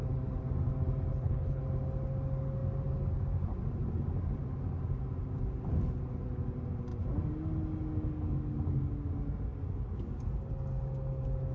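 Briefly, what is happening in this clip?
Chevrolet C8 Corvette Z06's 5.5-litre flat-plane-crank V8 running at road speed, heard from inside the cabin over a steady low road rumble. The engine note drifts up and down a few times as the car slows.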